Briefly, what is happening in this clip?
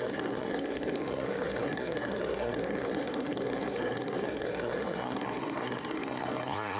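Pinkway 63cc two-stroke chainsaw ripping a log along the grain at full throttle, its pitch wavering as the chain loads up in the cut.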